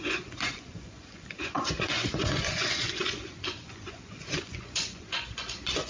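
Spoon stirring and folding a sticky mix of melted marshmallow and crisped rice cereal in a stainless steel pot: faint, irregular scraping and crunching.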